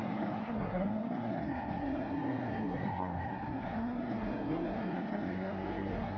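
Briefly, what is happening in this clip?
A drift car's engine, heard from inside the cabin, revving up and dropping back over and over while its tires squeal steadily through long slides.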